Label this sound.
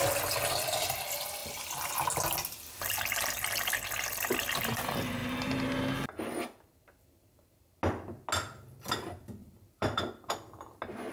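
running water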